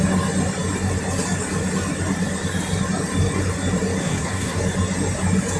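A steady low machine hum, with a couple of faint brief swishes.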